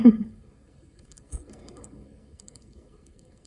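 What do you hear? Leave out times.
Java sparrow nibbling at the toggle buttons of a fleece garment, its beak making faint, irregular small clicks.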